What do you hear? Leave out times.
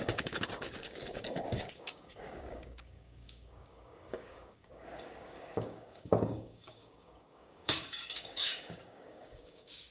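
Metal tongs clinking and scraping against a plastic jar and small steel block-plane parts.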